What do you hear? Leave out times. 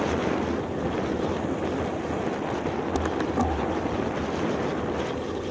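Wind buffeting the microphone of a handlebar camera on a moving road bike, a steady rushing noise with a low rumble underneath.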